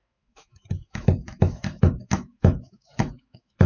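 Keys struck on a computer keyboard: an irregular run of about a dozen firm keystrokes, a couple a second, starting about a second in.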